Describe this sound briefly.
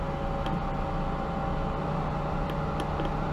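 Hayward Super Pump VS (SP2603VSP) variable-speed pool pump running with a steady motor hum and whine.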